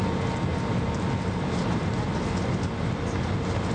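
Cabin noise of an Airbus A319 descending on approach, heard at a window seat beside the engine: a steady low rumble of engine and rushing air with a faint constant hum over it.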